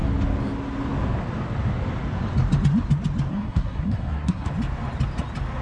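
Low, steady vehicle rumble. From about halfway through comes a run of light clicks and scuffs, like footsteps on asphalt.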